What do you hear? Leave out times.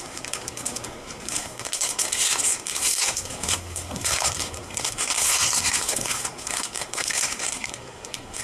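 Foil wrapper of a Bowman Chrome hobby pack of trading cards crinkling and tearing as hands work it open, in irregular bursts with short quieter pauses.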